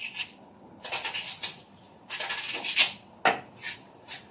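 Dry onion being cut with a knife while held in the hand, a run of short crisp slicing scrapes with a couple of sharper clicks of the blade a little past halfway.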